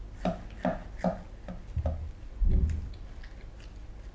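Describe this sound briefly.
Knife cutting through a grilled beef steak on a wooden board, the blade knocking against the board.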